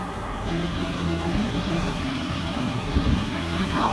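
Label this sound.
goose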